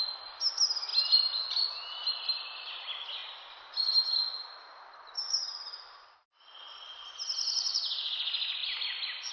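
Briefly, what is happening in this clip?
Several songbirds singing in woodland, with overlapping short repeated phrases and trills, over a steady rushing background noise.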